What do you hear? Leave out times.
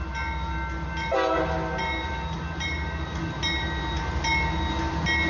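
CSX freight train approaching behind a GE diesel locomotive: its low engine rumble grows steadily louder as it nears, with the horn sounding and a bell ringing in a steady rhythm.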